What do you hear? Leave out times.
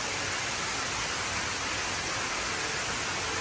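Indoor artificial waterfall running: a steady, even rush of falling water.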